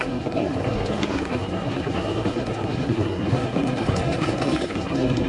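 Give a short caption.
Cat D5K LGP bulldozer running and travelling, heard from inside the cab: a steady diesel engine with the rapid rattle and clank of its steel tracks.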